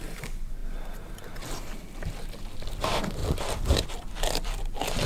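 A knife cutting up a striped bass on a boat deck for chum, with wet crunching through flesh and bone and scraping, heavier from about halfway through.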